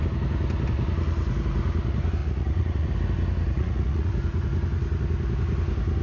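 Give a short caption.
Side-by-side UTV engine running at low speed while crawling over rocks, heard from the cab as a steady low rumble.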